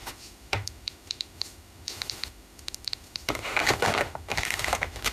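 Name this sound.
plastic bag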